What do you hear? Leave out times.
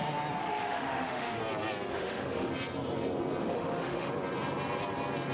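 Outboard engines of F2 tunnel-hull race boats running at race speed.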